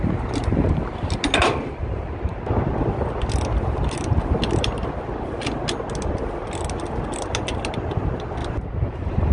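Hand socket ratchet clicking in short runs of quick strokes as a fender-bracket bolt is turned, a bolt that is hard to loosen. Wind rumbles on the microphone underneath.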